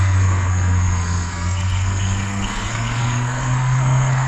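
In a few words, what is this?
insects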